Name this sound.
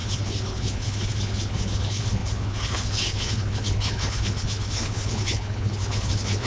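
charcoal drawing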